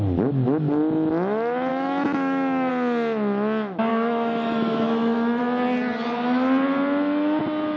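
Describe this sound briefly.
Yamaha MT-09 three-cylinder engine through an aftermarket exhaust without its dB killer, revving hard under riding.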